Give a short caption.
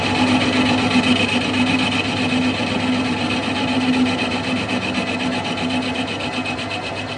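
A hand-turned muzzle cutter rasps against the rifle's muzzle in two spells of fast, even scraping.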